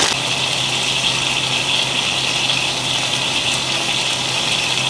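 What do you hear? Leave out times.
Sliced onions sizzling steadily in a frying pan as the water cooks off.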